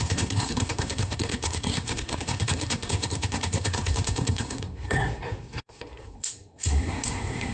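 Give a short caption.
Wire balloon whisk beating eggs and sugar in a glass bowl.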